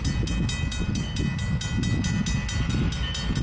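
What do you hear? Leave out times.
Low, uneven rumble of CN diesel switching locomotives approaching slowly with their train, the engines heard from a distance, with faint steady high tones above.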